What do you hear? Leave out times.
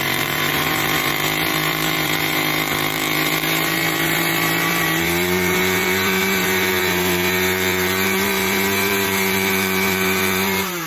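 Two-stroke petrol chainsaw running.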